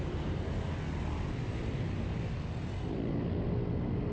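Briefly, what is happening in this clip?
Heavy wind rush on the microphone of a moving bicycle.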